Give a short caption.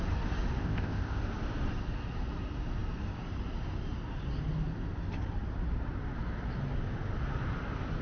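Street traffic: a steady low rumble of cars on the road.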